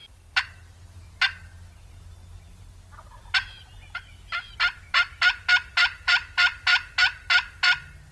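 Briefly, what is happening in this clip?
A hunter's turkey call worked aggressively, imitating a hen: sharp single clucks and cutts.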